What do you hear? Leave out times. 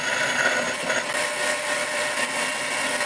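Small hobby milling spindle running steadily with a 3 mm twist drill cutting holes in a die blank.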